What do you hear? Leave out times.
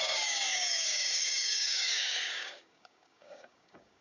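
Makita 3620 router's electric motor running flat out with a steady high whine that sounds a bit rough.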